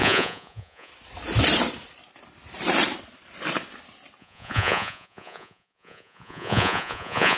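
Footsteps pushing through dense leafy undergrowth: a faint rustling swish of leaves and stems with each stride, about one every second, sometimes with a soft thud of the foot.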